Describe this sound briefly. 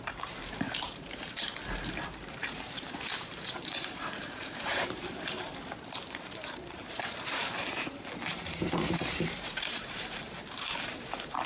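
Close-up eating of spiced ribs: wet chewing, biting and tearing of meat off the bone, with many small mouth clicks and the crinkle of plastic food gloves.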